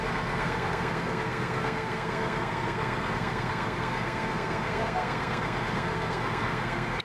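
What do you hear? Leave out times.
Truck engine running steadily, its hum even throughout, with voices over it.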